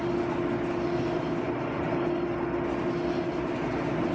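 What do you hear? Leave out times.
32-inch G&E metal shaper running, its ram stroking a shear tool across a steam-engine crosshead to surface it: a loud, steady machine hum with a constant tone.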